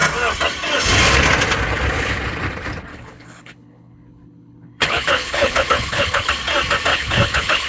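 2007 Toyota Corolla's four-cylinder engine starting, then fading out about three and a half seconds in. About a second later it fires again abruptly and runs with a rapid, even knocking: extreme rod knock from a failing engine.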